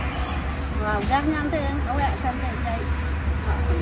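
Steady high-pitched insect drone of crickets in tropical vegetation, with faint voices briefly in the middle.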